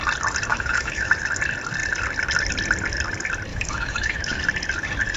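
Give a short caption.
Diesel trickling and dripping off a lifted-out fuel filter back into its housing: a faint, steady thin stream with many small drips.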